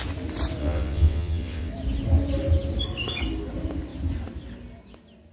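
Outdoor ambience with birds calling faintly: a few short high chirps and softer low calls. Low rumbling thumps sound on the microphone throughout, and all of it fades out a little after four and a half seconds in.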